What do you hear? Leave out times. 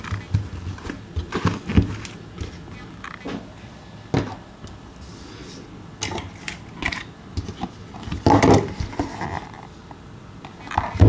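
Cardboard boxes and a plastic puck case being handled on a table: scattered taps, knocks and rustling, with a few louder knocks.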